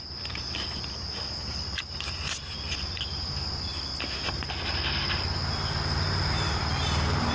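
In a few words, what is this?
insects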